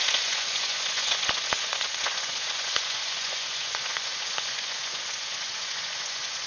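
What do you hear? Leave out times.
Vegetables and raw mutton pieces sizzling in hot oil in an iron kadai.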